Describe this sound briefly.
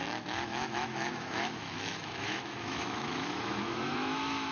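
Engines of full-size demolition-derby pickup trucks revving hard, rising and falling in pitch as the trucks accelerate and back up, with sharp crashes of trucks hitting each other.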